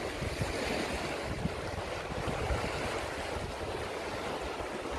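River rapids rushing and churning around an inflatable raft, a steady rush of whitewater, with wind buffeting the microphone in low gusts.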